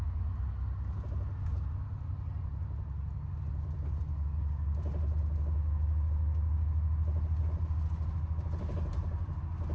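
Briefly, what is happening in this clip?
A bus in motion, heard from inside: a steady low rumble of engine and road noise.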